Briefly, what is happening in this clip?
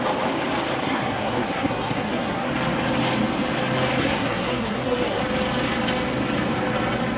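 Eurocopter AS365 N3 Dauphin twin-turbine helicopter hovering close by: steady rotor and turbine noise with a steady whine.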